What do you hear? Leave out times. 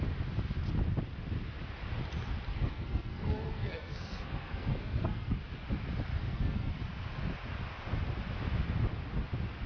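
Wind buffeting the microphone over surf breaking on the beach, gusting up and down.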